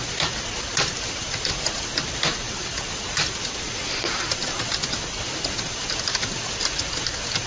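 Keystrokes on a computer keyboard: faint, irregular clicks, a few of them louder, as a password and a name are typed in.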